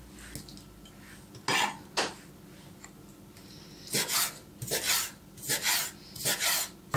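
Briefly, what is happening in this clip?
Kitchen knife chopping squid into small dice on a wooden cutting board.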